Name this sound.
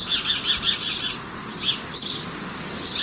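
house sparrow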